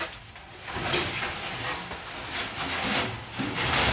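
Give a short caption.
Fabric car cover rustling and swishing as it is pulled off a car body shell and gathered up, in several uneven swishes.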